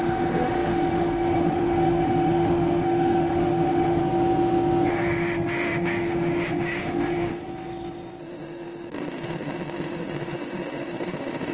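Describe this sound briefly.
Drill press running with its motor humming steadily while the bit cuts a cross hole through a chrome-plated steel shaft; the cutting noise comes and goes in several stretches. The bit is chattering because the shaft is not held rigidly enough.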